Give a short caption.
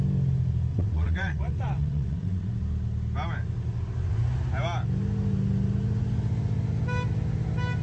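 Car engine heard from inside the cabin: a steady drone while cruising.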